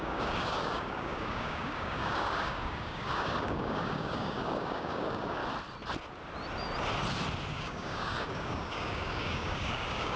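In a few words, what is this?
wind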